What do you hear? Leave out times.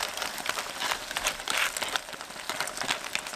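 Clams, cherry tomatoes and butter sizzling in a pot, a steady hiss with many small pops and crackles, as a wooden spatula stirs the clams in their shells.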